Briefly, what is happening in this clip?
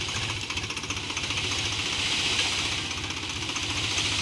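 A tractor's diesel engine runs while its hydraulic tipping trolley unloads soil.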